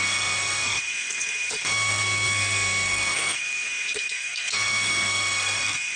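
AC TIG welding arc on aluminum, buzzing steadily in three short bursts of one to one and a half seconds, with a fourth starting at the end. Light clicks and taps fall in the pauses between the welds.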